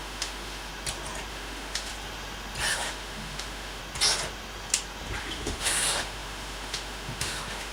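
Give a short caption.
Small plastic hair clips being snapped into hair one after another in a hurry: irregular sharp clicks mixed with short rustles of hair.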